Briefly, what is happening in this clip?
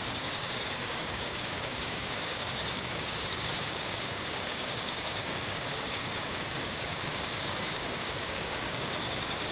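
Outdoor ambience: a steady hiss with insects trilling in short, rapid, high-pitched pulsed bursts that recur throughout.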